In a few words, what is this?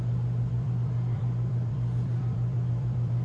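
hum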